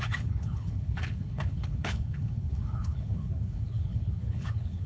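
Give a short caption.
Birds chirping faintly over a steady low rumble of outdoor ambience, with a few sharp cracks from a small fire of dry twigs being stirred.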